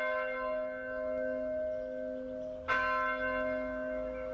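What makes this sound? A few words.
church bell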